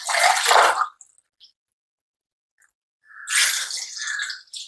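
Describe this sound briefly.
Water poured from a cup into an aluminium pressure cooker of mutton masala gravy, splashing into the liquid.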